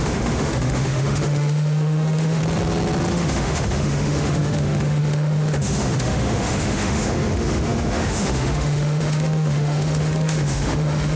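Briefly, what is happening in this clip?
Mitsubishi Lancer Evolution rally car's turbocharged four-cylinder engine under hard driving, heard from inside the cabin, its pitch climbing and dropping again and again with gear changes. Tyres on gravel make a steady hiss, with many sharp clicks from loose stones striking the car.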